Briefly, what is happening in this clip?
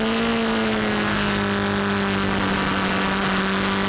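Onboard sound of a Honda CBR1000 inline-four sportbike engine at speed on track, under heavy wind rush.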